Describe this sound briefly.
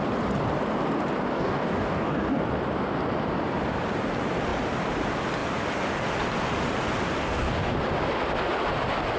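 Whitewater rapids rushing and splashing around a kayak running class II+ drops and slides, with irregular low rumbling buffeting on the microphone.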